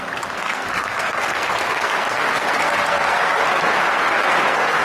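Large audience applauding: separate claps at first, building within about two seconds into dense, steady applause.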